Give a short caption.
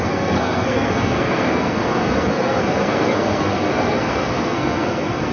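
Amtrak Superliner bilevel passenger cars rolling past close by: a steady rumble of steel wheels on rail.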